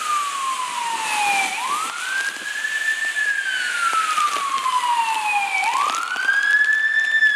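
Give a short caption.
Emergency vehicle sirens passing on a street. A siren wail falls away.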